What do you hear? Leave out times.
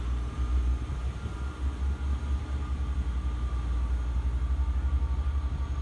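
Class 158 diesel multiple unit pulling away from the platform, its underfloor diesel engines running under power with a steady low rumble and a faint whine above it.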